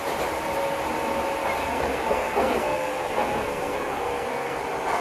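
Meitetsu Inuyama Line express train running, heard from inside the passenger car: a steady rumble of the wheels on the track with faint steady whining tones.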